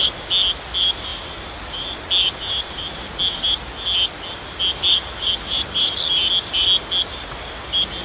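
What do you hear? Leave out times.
Insect chorus: a steady high-pitched trill with many short chirps repeating irregularly on top of it.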